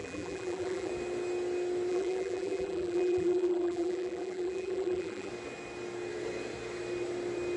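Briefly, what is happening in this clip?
Wet/dry shop vacuum running steadily with a held hum, its floor wand drawn over a wet hardwood floor to pick up the stripping residue.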